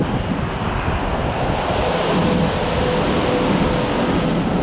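Automatic car wash machinery running with a steady rushing roar; a faint hum joins in about two seconds in.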